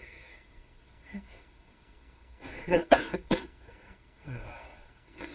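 A person sneezing: a loud cluster of sharp bursts about three seconds in, with breathing before and after.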